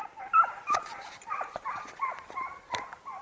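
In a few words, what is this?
dog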